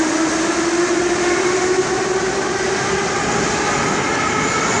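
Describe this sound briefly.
Metro train pulling out of the station and accelerating into the tunnel.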